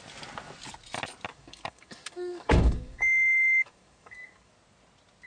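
Handling and rustling noise, then a loud door thunk about two and a half seconds in, followed by a Toyota Prius warning beep: one steady high tone under a second long, then two short beeps about a second apart. It is the car's alert that it is still switched on in Ready mode as the driver leaves it.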